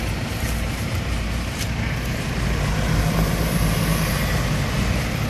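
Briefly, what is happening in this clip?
SUV driving over a rough unpaved road: the engine runs steadily under a low rumble of tyre and road noise.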